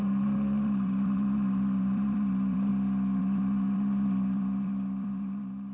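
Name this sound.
car engine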